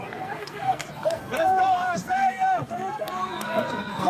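Several high-pitched voices shouting and calling out in drawn-out yells, over general crowd noise.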